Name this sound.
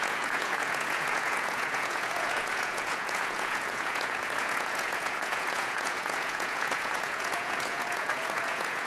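audience applause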